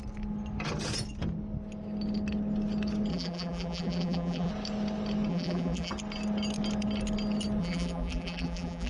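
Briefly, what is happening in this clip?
Steel lifting chains, hooks and shackles clinking and rattling as they are unhooked from a crane hook, over a steady engine hum.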